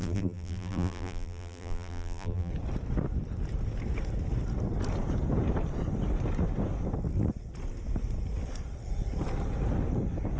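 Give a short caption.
Mountain bike riding down a dirt trail: steady wind rush on the microphone over the rumble of tyres on dirt and gravel, with occasional knocks and rattles as the bike takes bumps.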